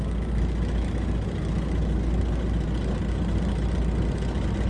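A steady low mechanical hum, with one light click near the end.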